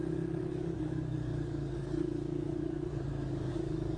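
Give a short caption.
A 150 cc automatic ATV's horizontal motorcycle-type engine (a semi-automatic gearbox, not a CVT) running steadily as it cruises at low speed along a road. Other small motorcycle engines run close by.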